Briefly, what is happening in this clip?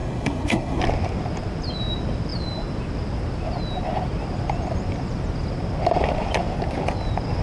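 Open-air ambience: a faint steady high-pitched hum with several short falling chirps, and scattered sharp clicks and taps.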